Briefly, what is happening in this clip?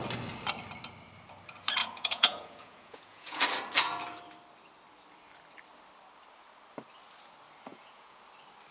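Steel compartment door on a JLG 601S boom lift being opened.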